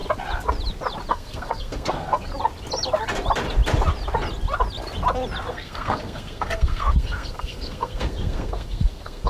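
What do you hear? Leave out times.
Chickens clucking around their feed, amid many short clicks and rustles, with a few low thumps.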